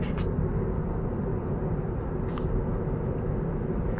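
Steady road and tyre noise inside the cabin of a moving car, with a brief click about halfway through.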